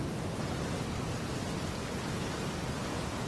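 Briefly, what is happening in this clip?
Steady, even rushing noise with no bird calls.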